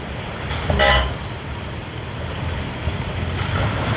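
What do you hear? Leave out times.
5th-gen Toyota 4Runner's 4.0 L V6 running at a low crawl as the truck picks its way down into and through a rocky creek, over a steady wash of running water, with a few short knocks.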